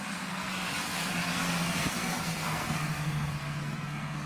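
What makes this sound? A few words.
car engine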